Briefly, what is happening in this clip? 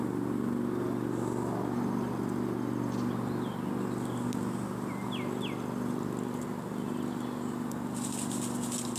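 A steady low mechanical hum throughout.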